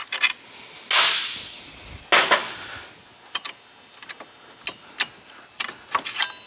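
Metal clanks from handling an ATV front brake caliper and tools: a loud sharp clank with a ringing tail about half a second in, a second clank a little later, then a run of lighter metallic clicks and clinks, one of them ringing briefly near the end.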